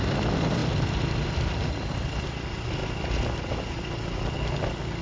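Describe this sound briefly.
Motorcycle engine running steadily while riding.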